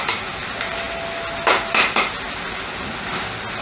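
Onions frying in a pan with a faint steady sizzle as ground spice powder is tipped in, broken by a few sharp knocks of utensils against the pan, one near the start and two or three about two seconds in.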